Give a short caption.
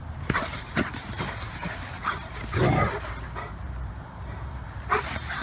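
Sounds of dogs at play.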